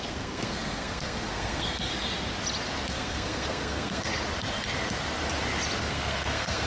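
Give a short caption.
Busy street ambience beside a railway line: a steady low rumble with scattered clicks and knocks, faint distant voices, and a few short high ringing tones.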